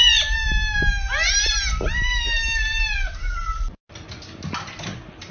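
A cat meowing: two long, drawn-out meows, the first sliding slowly down in pitch and the second rising and then falling. After a sudden cut about four seconds in, faint splashing and dripping of water in a plastic basin as a small dog climbs into it.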